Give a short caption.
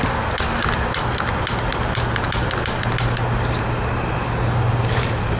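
Gas burner of a model steam boat's boiler being lit.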